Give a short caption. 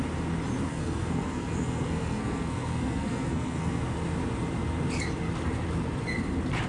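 Inside a diesel multiple-unit passenger train running at speed: a steady rumble of wheels on the track and running gear.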